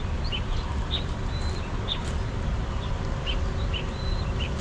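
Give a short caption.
Small birds chirping in short, scattered calls over a steady low rumble.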